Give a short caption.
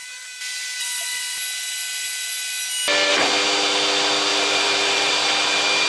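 Makita trim router on a CNC gantry running and routing the overhang off an MDF spoilboard, a steady high whine.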